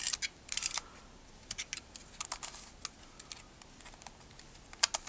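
Plastic Redi Cube Barrel twisty puzzle being turned by hand: irregular clusters of light plastic clicks and clacks as its corner pieces are twisted, the sharpest click about four and a half seconds in.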